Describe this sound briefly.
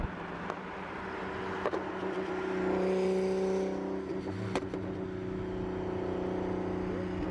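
Car engines at high speed during a highway roll race: long stretches of steady engine drone.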